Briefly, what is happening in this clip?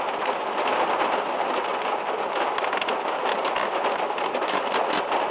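Heavy rain drumming steadily on the steel roof of a VW Beetle, heard from inside the car.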